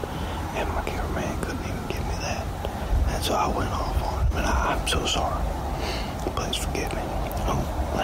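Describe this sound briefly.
A man whispering close to the microphone, with soft mouth clicks between words.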